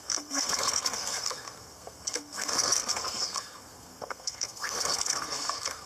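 Recoil starter of a Briggs & Stratton 190cc single-cylinder engine pulled three times, about two and a half seconds apart, with the rope ratcheting out and the engine turning over on each pull without starting and running. This is a hard-starting engine that has sat for over a year, which the owner puts down to something stuck in the carburetor.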